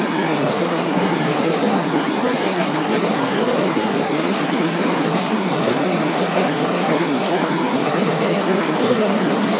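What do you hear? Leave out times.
Steady rush of a fast-flowing creek running over riffles and rocks.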